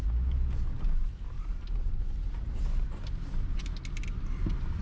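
Steady low rumble of a 4x4 vehicle's engine and tyres heard from inside the cabin while driving, with a few light clicks and rattles about three to four seconds in.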